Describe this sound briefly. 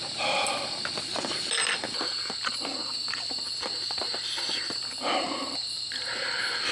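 Crickets chirring steadily under scattered close eating noises from a hot seafood stew eaten with chopsticks and a spoon.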